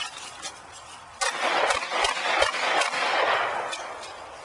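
A Glock pistol firing a rapid string of shots, starting about one and a half seconds in, each shot ringing with echo: a shooter running a USPSA stage against the shot timer.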